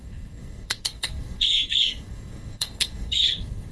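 Budgerigar chirping: a quick pair of short, high chirps about two seconds in and one more near the end. A few sharp clicks fall between them.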